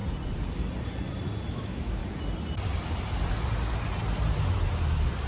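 Rain falling on a wet city street: a steady hiss blended with traffic noise, growing a little fuller about two and a half seconds in.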